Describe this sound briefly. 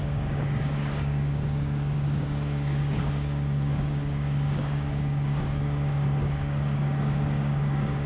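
20 hp Evinrude outboard running steadily at cruising speed, driving a small hydroplane at about 30 km/h.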